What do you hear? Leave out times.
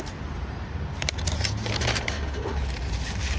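Crackling and rustling of a plastic bag and dry leaves with scattered sharp clicks as wet cat food is scooped out onto a plate.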